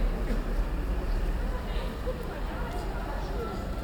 Ist zu. Große Bergstraße. 31.10.2009 - Große Bergstraße/Möbelhaus Moorfleet
Gemüseladen-Kräuter Kühne 21
Hamburg, Germany, 31 October 2009, 15:45